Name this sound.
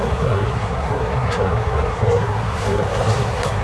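animal call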